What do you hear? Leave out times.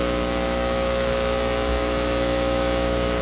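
Steady electrical mains hum with a layer of hiss and no other sound.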